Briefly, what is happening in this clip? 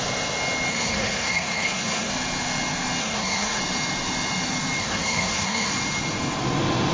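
Embraer Praetor 600's two Honeywell HTF7500E turbofan engines running on the ground: a steady, loud jet rush with a constant high whine.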